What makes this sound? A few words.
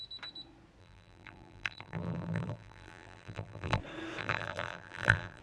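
sewing machine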